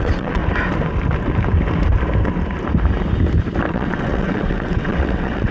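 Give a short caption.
Mountain bike riding down a dirt trail: tyres rolling over dirt and rocks with many small knocks and rattles from the bike, and wind buffeting the action camera's microphone.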